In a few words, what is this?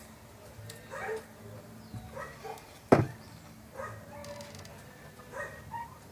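rooster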